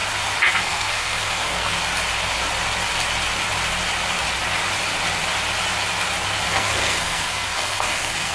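Tomato sabzi sizzling in a frying pan as a steady hiss, with one sharp click about half a second in and a few faint knocks of a wooden spatula near the end.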